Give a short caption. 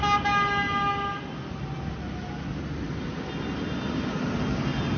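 A procession of tractors passing with engines running, and their horns tooting in quick repeated bursts several times.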